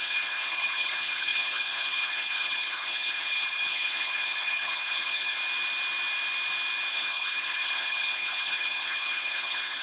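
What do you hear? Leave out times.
Small experimental jet engine running steadily: a loud rush of air with a constant high-pitched turbine whine that does not change.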